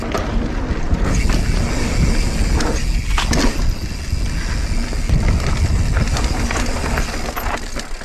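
Mountain bike riding fast down a dry dirt trail: knobbly tyres rolling over loose dirt and the bike rattling over bumps, with steady wind noise on the microphone.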